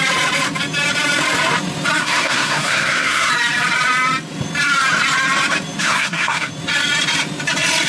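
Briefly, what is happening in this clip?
Dremel rotary tool on a flex shaft with a Kutzall carving burr, grinding into wood. Its whine wavers up and down in pitch as the burr bites and eases, with several brief breaks.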